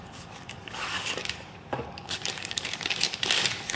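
Cardboard box flap opened and a clear plastic bag crinkling as a gas magazine is slid out of it, the rustle coming in two stretches, about a second in and again near the end.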